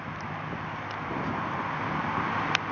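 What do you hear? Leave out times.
Motor vehicle running.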